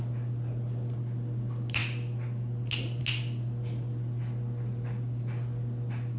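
A run of sharp, dry clicks, three louder ones close together near the middle, over a steady low hum.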